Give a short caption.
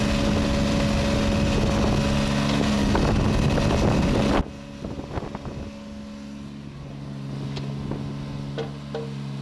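Bobcat 120 mini excavator's small engine running at high revs.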